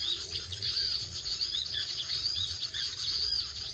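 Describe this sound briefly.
Small-bird lure call played through a speaker: a dense, unbroken high twittering that repeats rapidly and evenly, with no pause.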